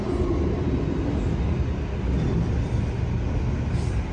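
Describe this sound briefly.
Canada Line SkyTrain car running, heard from inside the passenger cabin: a steady low rumble of the wheels and running gear.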